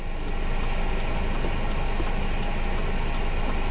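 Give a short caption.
Car running, heard inside the cabin: a steady engine and road hum, with a few sharp knocks and clunks.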